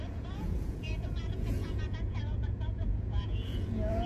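Steady low rumble of a car's engine and tyres heard from inside the moving cabin, with a voice going on over it.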